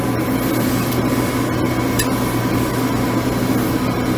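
Glassworking bench torch burning with a steady hiss, over a steady low hum, with one light click about halfway through.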